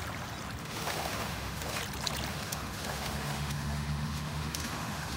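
Small waves lapping faintly at a gravel lakeshore, with scattered light ticks and a low steady hum underneath.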